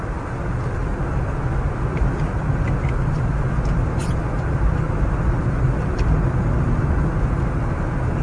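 Steady engine and road noise inside a moving car's cabin, a low rumble, with a few faint clicks around the middle.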